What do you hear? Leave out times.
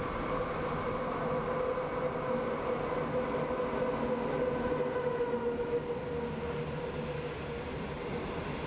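SS8 electric locomotive and its train of 25Z passenger coaches running through the station.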